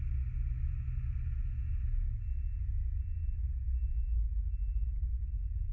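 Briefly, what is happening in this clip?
Dump truck driving slowly, its engine and road rumble loud and heavy on a microphone mounted on the truck's side.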